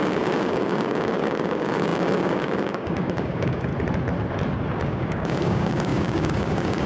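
Castillo aerial fireworks display: a dense, unbroken barrage of crackling and bangs from shells bursting overhead, with a deeper rumble joining in about two and a half seconds in.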